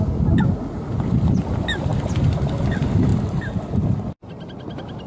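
Bird calls over water in two parts, split by a sudden cut in the sound after about four seconds. First come low calls and a few short, falling high chirps. Then a fast, high-pitched trill of rapid even notes, typical of the little grebe's whinnying trill.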